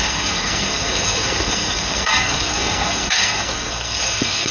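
Diced raw pork sizzling gently in hot oil with garlic and onion in a nonstick wok, a steady frying hiss. Two sharp clicks about a second apart sound midway.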